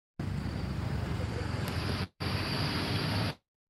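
Steady chirring of crickets over a low background rumble. The sound cuts out completely three times, each for a fraction of a second.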